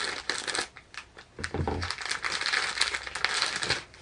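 Thin clear plastic bag crinkling as it is cut open and a small folded garment is pulled out of it. The sound comes in two spells, a short one at the start and a longer, louder one from about two seconds in.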